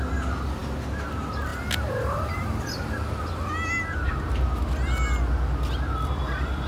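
Tabby cat meowing over and over in short calls.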